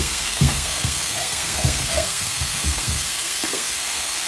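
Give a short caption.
Spoon stirring and scraping biscuit dough in a plastic mixing bowl.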